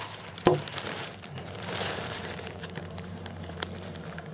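A sudden loud hit about half a second in, followed by a steady crackling rush of noise over a low hum.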